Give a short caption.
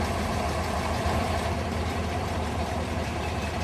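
Heavy off-road truck's diesel engine running steadily at low revs as the truck crawls slowly along.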